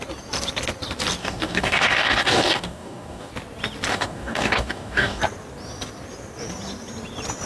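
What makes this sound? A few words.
bird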